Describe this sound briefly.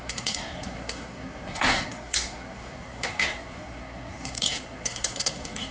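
Glass mason jars clinking and knocking against a stainless steel sink and each other while mackerel pieces are packed into them for bottling: scattered light clinks, with a few sharper, louder ones.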